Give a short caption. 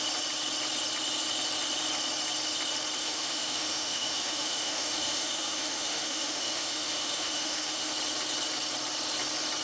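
Chinese mini lathe running steadily at about 735 rpm with a constant whine, finish-turning the rod of a scrap fire poker.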